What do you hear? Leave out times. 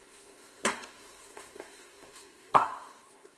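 About four light knocks and taps of hands and pastry on a wooden tabletop as squares of puff pastry are lifted and set down apart, over a faint steady hum.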